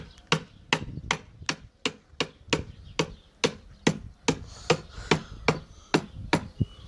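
Sharp, evenly spaced knocking strikes, about two and a half a second, like hammering or tapping, stopping about a second before the end.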